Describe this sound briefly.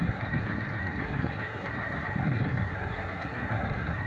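Tafe 45DI tractor's diesel engine running steadily while the tractor sits stuck in deep mud, with a slight swell and ease in its level.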